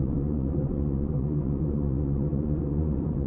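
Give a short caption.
Steady cabin noise of an Airbus A320neo in flight: its Pratt & Whitney PW1100G geared turbofan engines and the airflow make an even, low-pitched rush with a faint steady hum above it.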